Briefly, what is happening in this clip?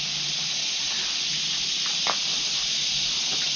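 Steady high-pitched hiss of an insect chorus in summer woods.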